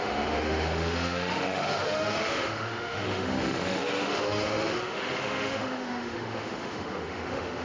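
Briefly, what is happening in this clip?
Two kids' racing kart engines accelerating and easing off around a tight course, the pitch climbing in repeated rising sweeps and dropping back between them. The sound swells as the karts come near and fades as they move away.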